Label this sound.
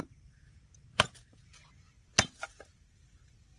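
hatchet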